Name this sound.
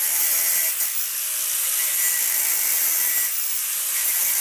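angle grinder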